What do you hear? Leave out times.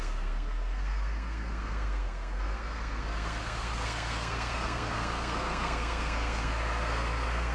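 City street traffic: motor vehicles running and passing, with a constant low rumble.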